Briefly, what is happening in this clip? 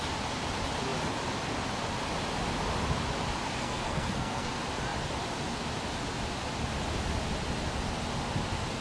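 Steady rushing hiss of a plaza fountain's water jets, with people talking indistinctly in the background.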